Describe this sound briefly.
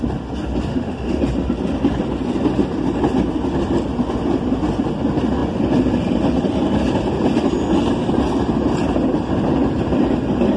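An R68 subway train running past on the tracks: a loud, steady rumble of steel wheels on rail.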